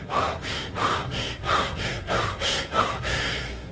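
A woman breathing quickly and audibly, six or seven short breaths in a row, about two a second, as she tries to calm an anxiety attack.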